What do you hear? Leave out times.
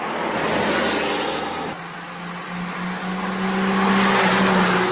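Two sports cars driving past one after the other.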